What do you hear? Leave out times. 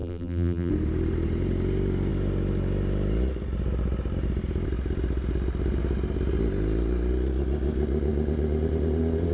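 BMW S1000RR inline-four motorcycle engine, fitted with an Akrapovic exhaust, running under the rider.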